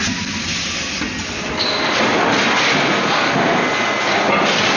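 Forging line machinery in a forge shop: a dense, steady metallic clatter and rumble that grows louder about two seconds in, with a few sharp knocks near the end.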